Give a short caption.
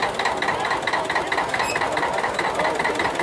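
Vintage tractor engine idling steadily, with an even, rapid chugging beat.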